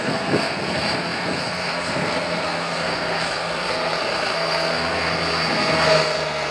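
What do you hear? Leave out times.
McCormick ZTX 260 tractor's diesel engine running steadily under load while pulling a five-furrow reversible plough.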